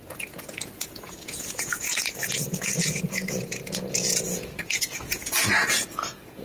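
A cat licking a lickable paste treat from a squeeze tube and smacking its lips: a run of small wet clicks and smacks, with louder ones about two and five and a half seconds in.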